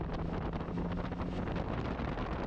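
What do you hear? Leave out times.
Wind rushing over the microphone while riding a Yamaha MT-09 Tracer motorcycle.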